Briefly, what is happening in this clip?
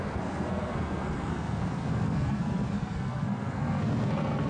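A vehicle passing close by.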